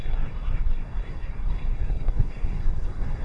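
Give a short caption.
Outdoor ambience: a steady low rumble.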